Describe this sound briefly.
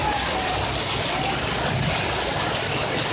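Steady splashing of falling water on garden plants and leaves, a continuous even rush with no breaks.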